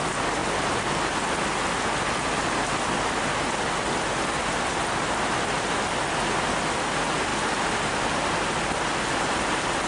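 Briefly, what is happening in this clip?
Heavy rain falling steadily on garden plants and hard surfaces: an even, unbroken hiss.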